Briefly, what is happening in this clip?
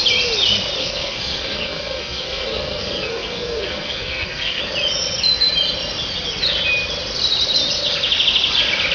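Outdoor ambience of many birds chirping and twittering continuously, over a thin steady high insect-like tone.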